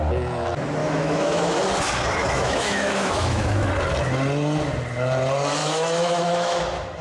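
Rally car engine revving hard as the car accelerates past along the street, its pitch climbing and dropping several times through gear changes.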